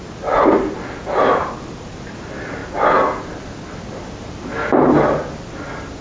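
A man breathing hard under the effort of a 28 kg kettlebell one-arm long cycle (clean and jerk) set. There are four short, forceful breaths a second or two apart, and the loudest comes suddenly about four and a half seconds in.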